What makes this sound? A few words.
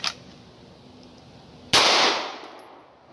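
pistol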